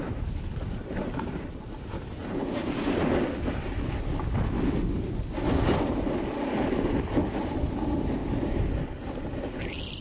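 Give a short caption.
Wind buffeting an action camera's microphone while riding down a groomed ski slope, with edges scraping over packed snow.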